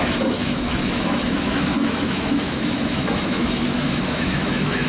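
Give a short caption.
Water from a hand-held hose spray nozzle hitting the arm and housing of a Lely robotic milker, a steady spray at a constant level while the robot is hosed down for cleaning.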